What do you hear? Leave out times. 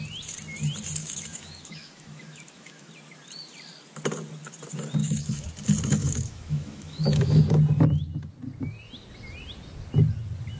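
Birds chirping over and over in short rising calls, with loud bumps and rubbing from gear being handled in a kayak.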